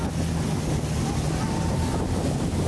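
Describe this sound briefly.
A boat engine running steadily at an even pitch.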